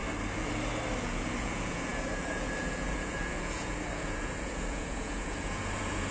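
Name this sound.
truck engine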